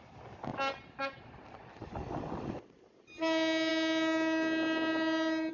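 Train horns: two short blasts about half a second in, then a higher, steady horn note held for about two and a half seconds that stops abruptly.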